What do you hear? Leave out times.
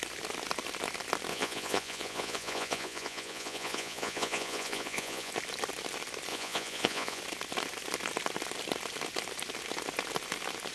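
Steady rain falling, with many separate drop hits heard as fine irregular clicks over an even hiss.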